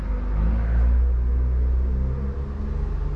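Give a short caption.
Street and station ambience: passing road vehicles over a steady, swelling low rumble.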